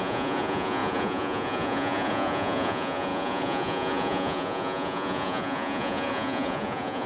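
High-performance powerboat running at high speed: a loud, steady engine drone under a dense rush of wind and water noise.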